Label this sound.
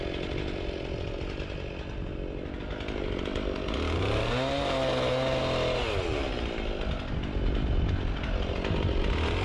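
chainsaw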